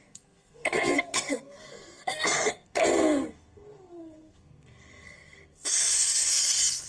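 A woman sneezing: a cluster of sharp explosive bursts about a second in, then two more between two and a half and three and a half seconds, the last ending in a voiced cry that falls in pitch. Near six seconds comes a loud blast of breath lasting about a second.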